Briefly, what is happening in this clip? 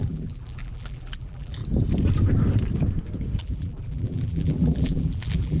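Metal climbing hardware (carabiners, cams and nuts on the rack) clinking and jangling as a trad climber handles and places protection in a granite crack.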